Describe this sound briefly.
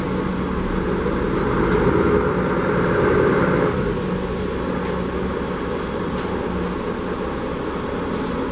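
Cabin noise inside a Mercedes-Benz Conecto G articulated city bus: a steady drone of the diesel engine and tyres.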